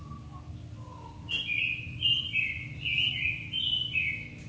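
A songbird singing a quick run of short, clear chirping notes that hop up and down in pitch, starting about one and a half seconds in, over a steady low hum.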